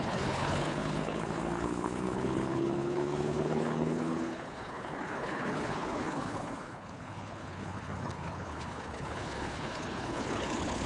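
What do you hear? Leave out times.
Volkswagen Karmann Ghia's air-cooled flat-four accelerating away.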